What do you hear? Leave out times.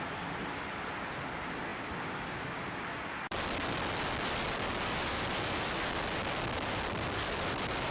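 Storm wind and heavy driving rain as a loud, steady rush of noise, with wind buffeting the microphone.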